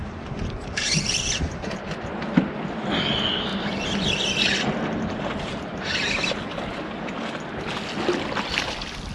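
Spinning reel being cranked and line worked from a kayak, with several short bursts of rasping and a low steady whir while the handle turns, over steady wind and water noise. Near the end, a hooked fish splashes at the surface.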